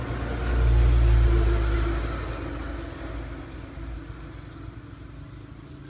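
A motor vehicle passing by: a low engine rumble that swells about half a second in and fades away over the next few seconds.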